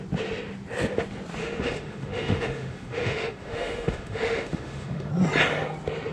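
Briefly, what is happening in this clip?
A hiker breathing hard close to the microphone while climbing.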